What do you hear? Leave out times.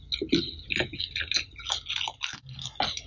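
Close-miked chewing of cheese pizza, with crisp crunches from the baked crust.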